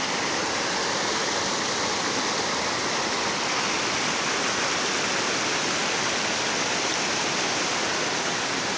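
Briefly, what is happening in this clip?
Fast mountain river rushing over rocks in whitewater rapids: a loud, steady rush of water.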